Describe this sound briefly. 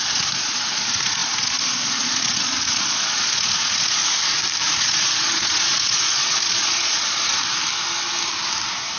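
N-gauge model train, a KATO ED79 electric locomotive with ten coaches, rolling along the track.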